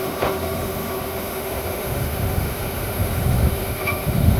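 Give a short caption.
Electric suction fan running steadily with a constant hum, pulling a vacuum through a wood gasifier reactor to draw air through it as the reactor heats up. An uneven low rumble runs underneath, with a couple of faint clicks.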